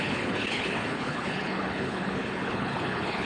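Steady rumble of a passenger train beside the platform, with two sharp clacks about half a second and half a second in, and a faint low hum in the middle.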